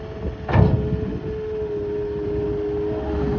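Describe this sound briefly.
Caterpillar 259D compact track loader running, its diesel engine with a steady whine, while the loader arms bring the raised bucket down to the ground.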